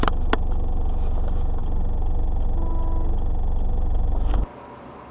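A car's engine idling, heard from inside the cabin as a steady low rumble, with two sharp clicks about a quarter and half a second in. Near the end it cuts abruptly to a much quieter hiss.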